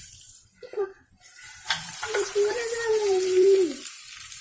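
Hot oily tempering being scraped with a spoon out of an aluminium kadai onto cooked rice: a hissing scrape with a few sharp clicks of metal on metal. Over the middle runs a drawn-out wavering tone lasting about two seconds.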